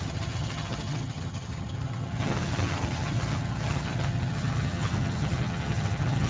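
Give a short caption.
Belt-driven plastic recycling machine running.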